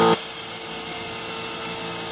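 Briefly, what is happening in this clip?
Air tool on a compressed-air hose working on the water pump bolts of a Prius engine, over a steady mechanical hum, with light clicks of tool on metal.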